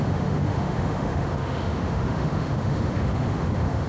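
Open-air ambience: a steady low rumble with a few faint, short bird chirps scattered through it.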